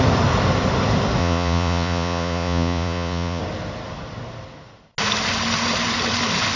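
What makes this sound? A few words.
traffic, fountain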